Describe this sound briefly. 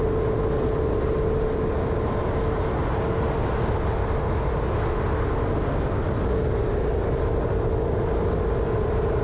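Jeep Renegade driving steadily: engine and tyre noise with a steady hum that holds one pitch throughout.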